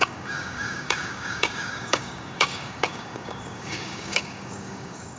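A Sanrenmu 9052 slip-joint pocket knife whittling a stick: about eight short, sharp cuts into the wood at uneven intervals. The last cut falls about a second and a half before the end, and the sound then fades out.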